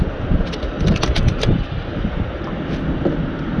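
Wind buffeting the microphone in a steady low rumble, with a quick run of sharp clicks about a second in.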